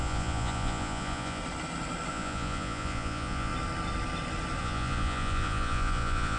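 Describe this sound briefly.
A remote-control boat's small electric motor whining steadily.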